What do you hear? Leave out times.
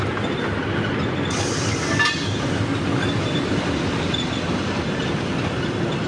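Train of vintage railway carriages and a goods van rolling past on the rails, a steady rumble of wheels on track with some clicking.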